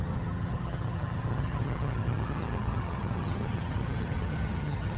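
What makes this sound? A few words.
semi truck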